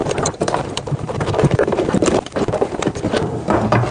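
Metal hand tools (pliers, wrenches, screwdrivers, a hammer) being put back into a leather tool pouch: irregular clinks and knocks of steel on steel, with softer rubbing of tools sliding into the leather pockets.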